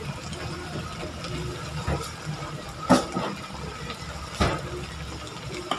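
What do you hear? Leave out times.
Eggplant and beef in soy sauce simmering in a wok: a steady bubbling hiss.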